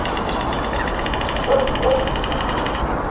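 White storks clattering their bills: a fast, even rattle of about ten clacks a second that stops about two and a half seconds in, over a steady low background rumble.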